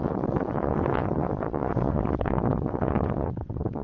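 Wind buffeting the microphone: a loud, steady rumble that eases off near the end.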